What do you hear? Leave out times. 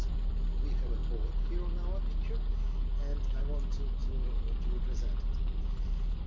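Boat engine running with a steady low rumble, heard from on board, with people's voices talking in the background.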